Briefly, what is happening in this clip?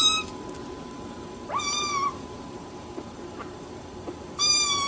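Cats meowing over and over in three separate clips: a first run of bending meows.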